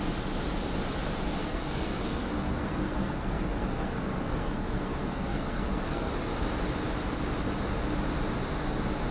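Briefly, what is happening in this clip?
Steady factory-floor machinery noise: a constant rushing hiss over a low machine hum.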